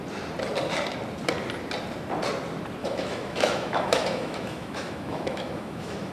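Scattered sharp clicks of chess pieces and clock buttons from boards around a tournament playing hall, a few at a time, with a small cluster about three and a half seconds in.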